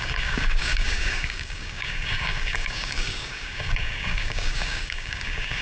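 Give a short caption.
Skis sliding through deep powder snow, a swishing hiss that swells and fades turn by turn, with scattered sharp clicks and a low rumble underneath.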